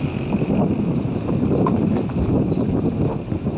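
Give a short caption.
A vehicle driving along a mountain road, its engine and road noise heard from on board.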